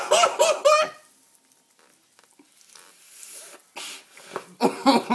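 A person laughing in a quick run of short rising-and-falling bursts, then a quieter stretch, then more voice near the end.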